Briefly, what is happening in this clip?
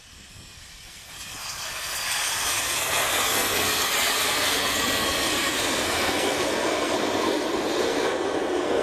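ATR twin-turboprop airliner on its landing roll.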